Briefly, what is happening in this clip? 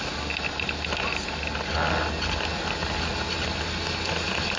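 Polaris off-road vehicle running along a rough dirt trail, its engine a steady hum with scattered knocks and rattles.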